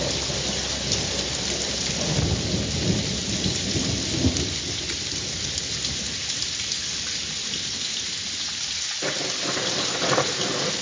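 Steady rain falling with rolling thunder, the rumbles loudest about two to four seconds in and again near the end.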